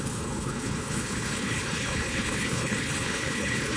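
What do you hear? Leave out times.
Steady mechanical hum and hiss with a faint high whine.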